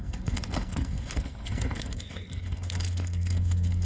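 Scattered small clicks and crackles of gravel and handling. About halfway through, a steady low hum builds: a motor vehicle crossing the bridge overhead.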